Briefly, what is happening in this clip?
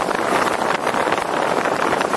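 Steady rush of airflow and road noise from a moving car, heard through the microphone of a camera mounted on the car's roof.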